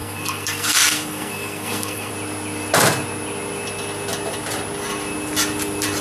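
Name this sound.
grill lid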